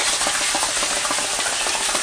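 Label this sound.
crackling noise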